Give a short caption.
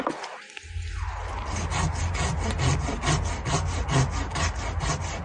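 Folding hand saw cutting through a fallen pine log in steady back-and-forth strokes.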